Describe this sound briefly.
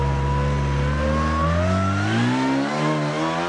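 Rock-crawling buggy's engine revving hard under load on a steep rock climb.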